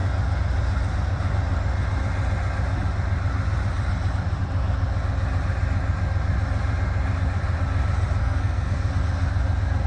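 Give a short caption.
Amtrak GE P42DC diesel locomotive running steadily while the train stands still, a low, even engine sound with no change in speed.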